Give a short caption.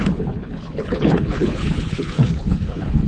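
Wind buffeting the microphone over water sounds around a small boat on the bay, an uneven, gusty rumble.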